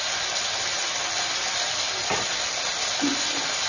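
Marinated chicken pieces sizzling steadily in a hot grill pan, with a short knock about two seconds in.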